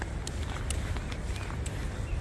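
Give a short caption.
Footsteps walking across a tiled pool deck, heard as scattered light clicks over a steady low rumble.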